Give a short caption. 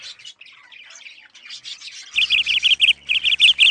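Budgerigars chirping and chattering in rapid runs of short, high chirps.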